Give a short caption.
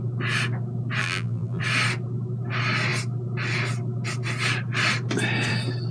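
Cotton swab and fingertips rubbing across an oil-painted canvas, wiping paint off the underpainting.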